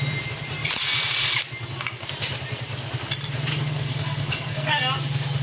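A cordless drill-driver whirs briefly, about half a second in, as it turns a screw in a motorcycle stator. Under it a motorcycle engine idles steadily in the background.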